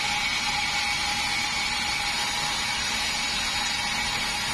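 Vertical band sawmill running and ripping a red meranti board: a steady, even hiss of the cut with a high whine from the blade.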